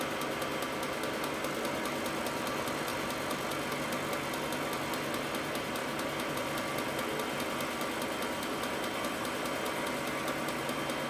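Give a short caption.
Vertical milling machine running steadily.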